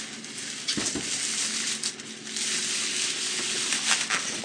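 Clear plastic protective bag rustling and crinkling as it is pulled down off a large pen display, coming and going unevenly.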